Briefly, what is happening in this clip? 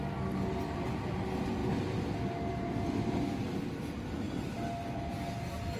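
A KAI CC 206 diesel-electric locomotive hauling a cement freight train passing close by: the engine running and the wheels of the loaded wagons rumbling over the rails, loud and steady. A few held steady tones sound on and off over the rumble.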